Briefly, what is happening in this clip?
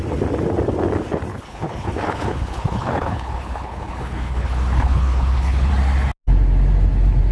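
Steady low road and engine rumble inside a moving Toyota Innova's cabin.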